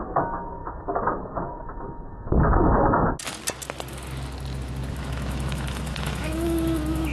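A bicycle being ridden and hopped on asphalt: quick mechanical clicks and creaks, with the loudest stretch about two and a half seconds in as its tyre rolls right past.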